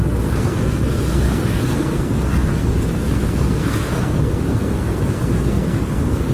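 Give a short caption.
Steady rush of river water, with a few brief louder splashes now and then.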